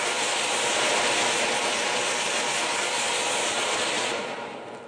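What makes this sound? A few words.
firework fountain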